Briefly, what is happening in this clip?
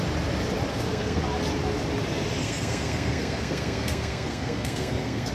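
Busy city street.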